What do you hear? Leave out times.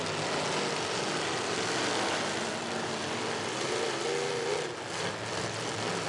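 Engines of several demolition derby pickup trucks revving hard, their pitch rising and falling again and again, with metal crunching as the trucks ram one another.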